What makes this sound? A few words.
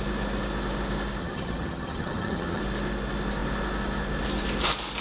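plastic bag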